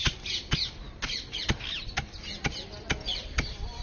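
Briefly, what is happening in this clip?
A long wooden pestle pounding roasted peanuts in a granite stone mortar.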